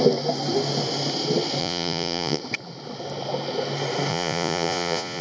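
Underwater sound recorded by the diver's camera: a gurgling, crackling wash of exhaled scuba bubbles over a steady low hum. There is a short click and a brief lull about two seconds in.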